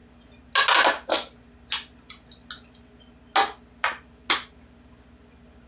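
Plastic lotion bottle squeezed upside down, its nozzle spluttering in short sharp squirts as lotion is pushed out onto slime: a loud cluster about a second in, then several single squirts, the last about four and a half seconds in.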